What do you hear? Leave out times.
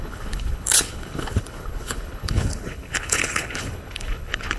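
Close rustling and crinkling from a walker's footsteps and clothing handling the camera.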